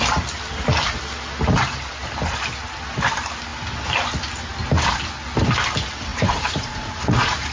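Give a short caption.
Kitchen food-preparation sounds.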